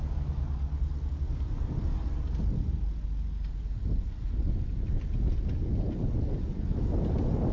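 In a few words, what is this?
wind noise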